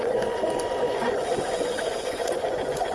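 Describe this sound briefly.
Underwater sound picked up through a camera housing.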